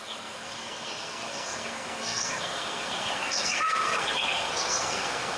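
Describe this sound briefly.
Steady background hiss with small birds chirping now and then.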